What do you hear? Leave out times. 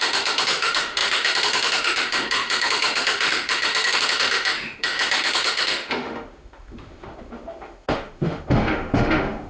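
Hand-crank winch on a shop-crane boom being cranked, its ratchet clicking rapidly and loudly as it winds in the cable and lifts a rooftop tent of about 200 pounds.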